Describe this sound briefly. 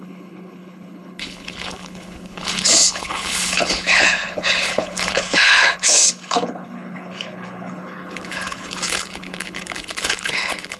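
Clear plastic bag crinkling and crackling as it is handled and pulled out of a wooden box.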